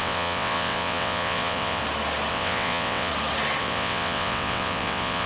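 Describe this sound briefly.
Engine of a straw-gathering machine converted from an old rice harvester, running steadily as the machine works.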